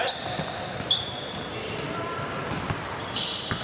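Basketball game sounds on a hardwood gym floor: sneakers squeaking in short high chirps several times and a basketball bouncing, echoing in a large hall.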